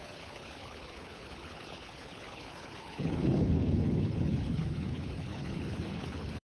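Heavy rain falling steadily, with a long low rumble of thunder that sets in about two and a half seconds in and goes on for several seconds.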